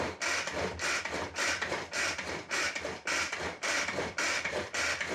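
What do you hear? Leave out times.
Tupperware pull-cord food chopper mixing cake batter.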